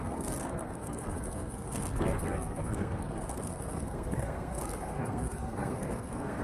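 Wind rushing over the microphone and tyre rumble from an electric bike riding on a road, with a couple of small bumps or rattles about two seconds in and near the end.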